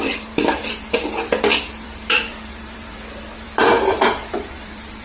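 Wooden spatula scraping rice off a plate and knocking against the metal rim and sides of a kadhai while the rice is spread in the pan: a string of short taps and clatters, the loudest two about three and a half seconds in.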